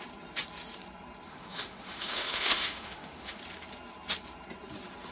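Sheets of paper being handled and laid flat on a table: a few brief rustles and light taps, the longest rustle about two seconds in.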